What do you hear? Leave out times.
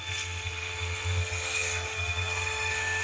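A power tool's electric motor spins up quickly and runs steadily with a high whine over a hiss.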